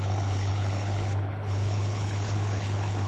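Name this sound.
outboard motor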